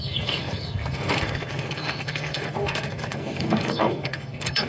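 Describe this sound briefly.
Scattered metallic clicks and clinks as a bent steel control rod and its linkage are worked into place by hand on a Massey Ferguson 7250 tractor's spool-valve control, over a steady low hum.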